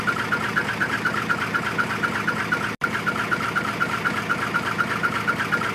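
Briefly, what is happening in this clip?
Hino Profia dump truck's diesel engine idling through its twin exhaust tips, with a steady, rapid chirping "chun-chun-chun" note from the muffler over the low engine rumble.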